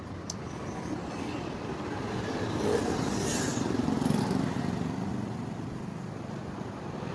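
A motor vehicle passing by on the road. Its engine and tyre noise swells to a peak about halfway through, then fades away.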